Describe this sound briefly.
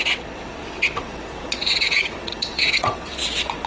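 Y-shaped vegetable peeler scraping the skin off a raw potato in short, quick strokes, repeated irregularly, with a few light knocks in between.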